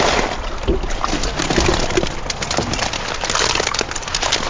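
Irregular rustling and crackling with many small clicks, the sound of a fishing net being handled as the catch is brought out to be shown.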